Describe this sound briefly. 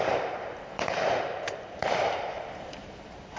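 Shotgun shots.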